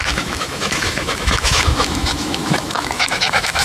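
Large dog panting steadily with its mouth open, a quick run of short breaths, with a sharp click about three seconds in.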